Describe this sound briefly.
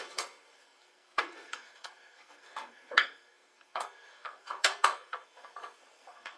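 Small metallic clicks, knocks and scrapes as a metal reflector shade is fitted onto a high bay light fixture and its screws are handled.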